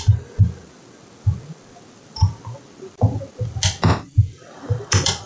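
Computer mouse clicking: a string of short, scattered clicks, with two sharp double clicks about three and a half and about five seconds in.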